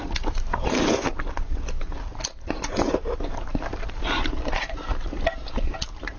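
Close-miked mukbang eating: wet chewing and slurping of mouthfuls of rice in braised-pork broth, with many short clicks of the wooden spoon against the pot.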